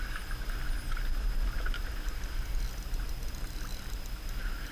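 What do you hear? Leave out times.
Water slapping and sloshing against the hull of a sit-on-top fishing kayak, under a steady low rumble of wind on the microphone, while a fish is played on a spinning rod.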